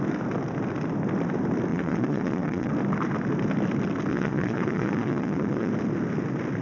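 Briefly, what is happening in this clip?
Bushfire burning through eucalypt bush.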